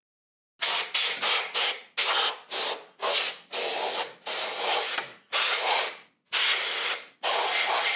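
Can of compressed air duster spraying in a run of about a dozen hissing blasts, starting about half a second in, short at first and then longer ones of most of a second, blowing dust out of a CD changer's dirty disc tray.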